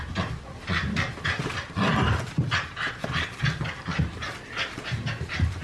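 Bernedoodle puppy tugging at a plush toy: panting and quick scuffling of paws on a laminate floor, with one louder scuffle about one and a half seconds in.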